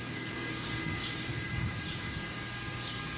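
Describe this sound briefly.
Birds chirping in short repeated calls over a steady mechanical hum with a few thin constant whining tones.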